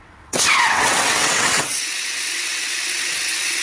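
Air plasma cutter firing about half a second in on a homemade CNC table: a sudden loud blast for just over a second, then a steady high hiss of the arc and compressed air as it cuts a steel plate.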